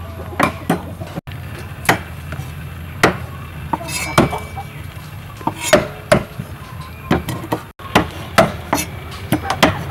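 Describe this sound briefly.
Cleavers chopping on wooden chopping blocks.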